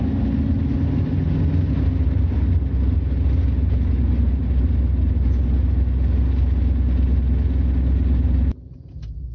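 Ford Mustang V6 engine and road noise heard from inside the cabin while driving, a steady low rumble. About eight and a half seconds in it cuts off abruptly, leaving a faint fading rumble and a few light clicks.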